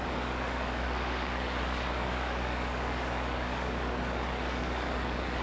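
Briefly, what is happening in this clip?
Paramotor engine and propeller running steadily in flight, a loud continuous drone.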